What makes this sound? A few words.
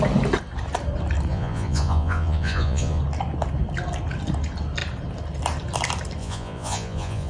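monkey eating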